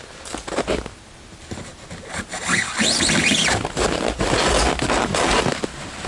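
Canvas rustling and cord rasping as a load on a plastic sled is lashed down with stretched shock cord: a few short rustles, then a longer run of quick rising rasps as the cord is pulled across the canvas.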